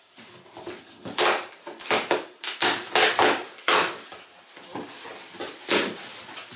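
Cardboard box being opened by hand: tape pulled off and the flaps torn and pushed open in an irregular run of scratchy tearing and scraping sounds, the loudest between about one and a half and four seconds in.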